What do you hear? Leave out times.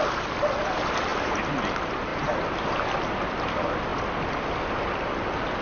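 River current rushing steadily around a wading angler.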